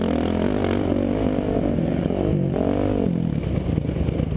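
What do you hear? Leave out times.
Four-stroke single-cylinder motocross bike engine at race pace, revving up and falling back over and over as the rider accelerates, shifts and brakes for corners.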